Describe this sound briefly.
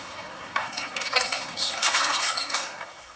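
A truck-mounted well-drilling rig running steadily while a new section of drill stem is added, with repeated sharp metal clanks and knocks from the pipe and rig fittings through the running noise.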